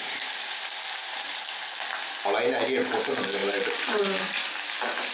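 Chopped green chillies, ginger and garlic frying in hot coconut oil in a stone pot: a steady sizzle, stirred now and then with a wooden spatula.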